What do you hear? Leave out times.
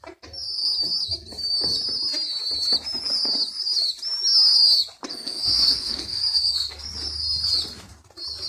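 Homing pigeon squabs begging for food.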